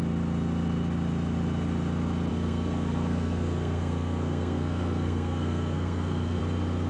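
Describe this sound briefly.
Kenworth C509 heavy-haul truck's diesel engine running under way. Its note steps down and back up several times.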